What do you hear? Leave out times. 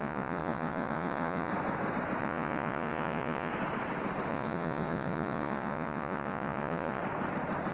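Sustained machine-gun fire, a continuous dense rattle of automatic shots.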